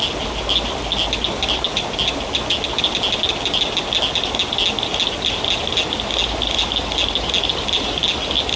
evening frogs at brushy creek, Round Rock TX